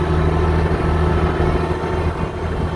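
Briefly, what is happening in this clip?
Heavy engine of a machine with a dozer blade, running steadily, its note dipping and shifting a few times.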